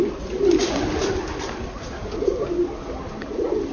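Racing pigeons cooing at the loft, a run of low wavering coos, with a few faint light clicks.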